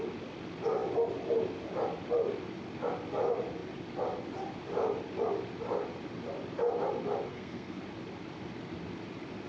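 A dog barking: a quick run of short, repeated barks lasting about seven seconds, which then stop.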